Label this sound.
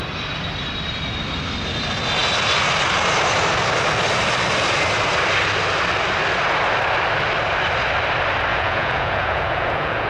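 jet airliner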